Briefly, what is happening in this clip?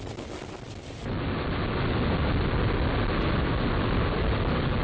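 CH-53E Super Stallion heavy-lift helicopter hovering, its rotor blades chopping in fast, even pulses.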